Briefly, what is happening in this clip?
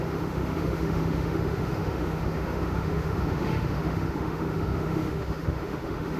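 A vehicle engine running at a steady pitch under way, a constant hum with no breaks or changes in speed.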